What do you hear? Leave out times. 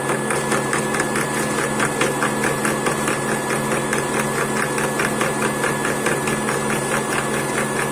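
Homemade CNC lathe starting up.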